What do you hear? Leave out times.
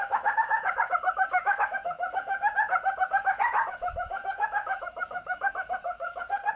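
Female common palm civet in heat calling: a rapid, pulsed chattering call.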